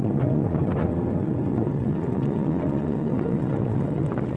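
Motorbike riding along at speed, its engine running steadily under loud wind buffeting on the microphone.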